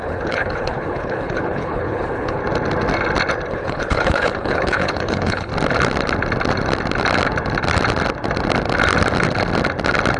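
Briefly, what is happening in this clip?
Riding noise picked up by a camera mounted on a bicycle's handlebars: a steady rush of wind and road noise.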